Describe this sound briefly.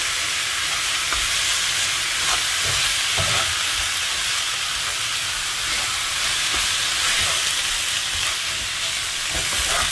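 Mutton chops and sliced onions sizzling steadily in a little oil in a non-stick frying pan, with a black spatula scraping and knocking against the pan now and then as they are stirred.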